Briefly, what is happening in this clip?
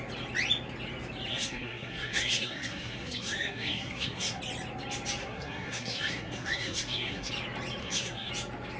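Caged cockatiels chirping and squawking in many short, quick calls, thick for the first two-thirds and thinning out after, over a steady low hum.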